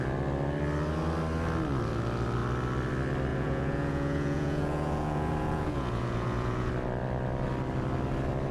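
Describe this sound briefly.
Motorcycle engine accelerating hard through the gears.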